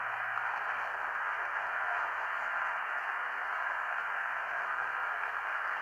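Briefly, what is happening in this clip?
Icom IC-R71A communications receiver on the 11-meter band in upper sideband, giving out a steady hiss of band static with no station transmitting: the channel is open between transmissions.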